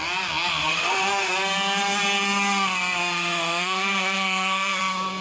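Gasoline RC powerboat's two-stroke chainsaw-type engine revving unevenly at first, then held at a steady high pitch under throttle, easing off slightly about three and a half seconds in.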